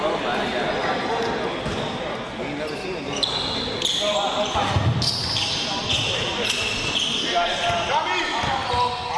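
Basketball bouncing on a hardwood gym floor during a game, with sneakers squeaking in short high bursts through the middle, and the shouts and chatter of players and spectators echoing in the hall.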